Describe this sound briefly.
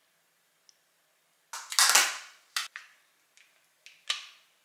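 Kitchen handling noises as mascarpone is spooned from a plastic tub into a glass mixing bowl.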